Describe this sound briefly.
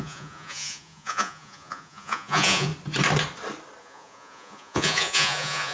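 Small cordless electric screwdriver running in about five short bursts.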